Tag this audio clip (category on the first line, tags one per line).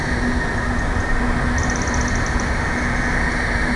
Soundscapes > Nature
alice-holt-forest
data-to-sound
Dendrophone
field-recording
natural-soundscape
nature
phenological-recording
raspberry-pi
sound-installation
soundscape
weather-data